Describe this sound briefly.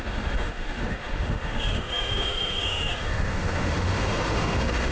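Hero Xtreme 160R motorcycle engines running and revving, their pitch rising and falling, with wind rumbling on a helmet-mounted camera.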